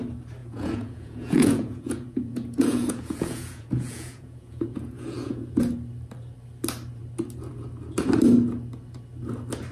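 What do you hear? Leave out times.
Scattered small knocks, scrapes and rustles of objects being handled, with a couple of longer rustling stretches, over a faint steady low hum.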